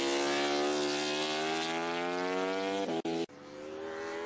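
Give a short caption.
MotoGP racing motorcycle engine running at high revs, its pitch rising and falling.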